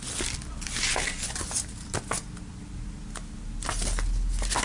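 Paper pages of a CD booklet being turned by hand: a series of short rustles and flicks of paper.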